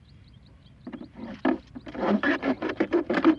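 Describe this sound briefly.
A plastic bottle being worked by hand.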